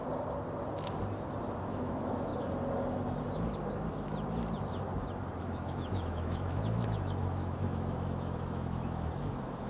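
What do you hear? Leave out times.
Backyard ambience.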